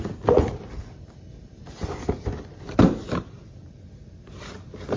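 Cardboard model-kit box being handled and turned over in the hands: irregular scraping and rustling of the box against fingers and table, with two sharp taps, about half a second in and about three seconds in.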